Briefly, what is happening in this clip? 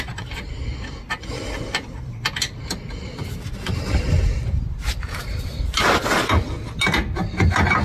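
Ratchet spanner clicking in irregular runs as a nut is tightened on the van's front suspension.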